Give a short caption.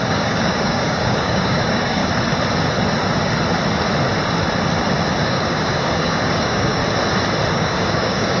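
Low river waterfall, white water pouring over a rock ledge, rushing steadily and evenly without a break.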